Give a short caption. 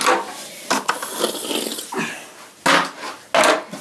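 Irregular clicks, knocks and rubbing of a hand-held camera being moved and bumped against things.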